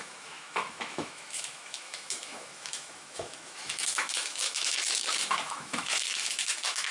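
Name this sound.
snack wrapper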